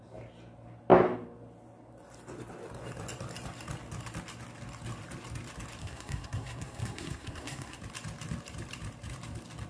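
A single sharp knock about a second in as the glass mug is set down. From about two and a half seconds in, a metal wire whisk beats yeast, sugar and milk in a glass bowl: a fast, steady rattle of wires clicking against the glass.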